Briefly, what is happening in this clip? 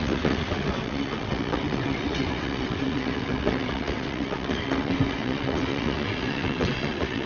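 Steam train running.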